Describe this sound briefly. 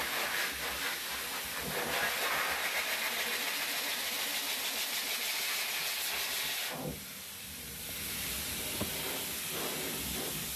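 Hose-type dog grooming force dryer blowing a steady rush of air through its nozzle onto a wet puppy's coat.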